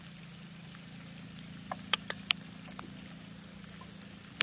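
A carving knife's blade biting into a thin wooden stick while an L7 notch is cut, giving a few short, sharp clicks about two seconds in and once more near the end. A steady low hum runs underneath.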